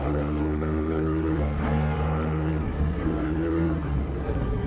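KTM RC 390 single-cylinder engine running hard at high revs while riding at speed, with wind rush. The engine note sags slightly and dips briefly twice, about one and a half seconds in and again near the end.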